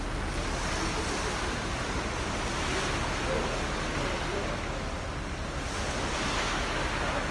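Wind and sea waves heard from the deck of a moving ferry: a steady rushing noise with wind buffeting the microphone and a low rumble underneath.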